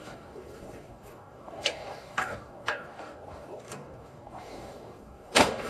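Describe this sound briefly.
A steel pry tool levering a metal exhaust hanger rod out of its rubber isolator.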